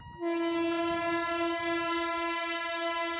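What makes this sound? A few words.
train horn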